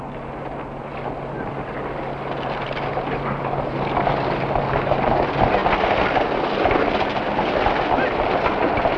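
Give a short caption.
Busy old-west town street: indistinct crowd chatter and the clatter of horses' hooves, growing steadily louder.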